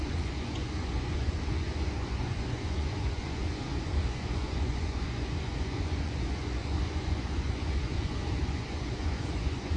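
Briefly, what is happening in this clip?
Steady low background rumble with a faint hum, with no distinct events.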